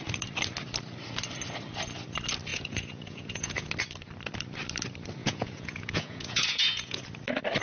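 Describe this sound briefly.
Keys jangling and clinking in irregular light clicks as an ignition key switch is handled.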